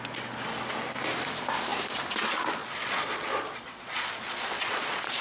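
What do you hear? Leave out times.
Pine board being handled and shifted against a metal rack, with scattered light knocks, taps and scuffs, and footsteps on a concrete floor.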